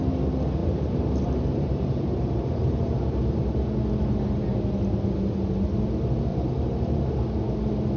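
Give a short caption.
City transit bus running along a road, heard from inside the cabin: a steady engine and drivetrain hum with whining tones that glide up and down with speed, over road noise.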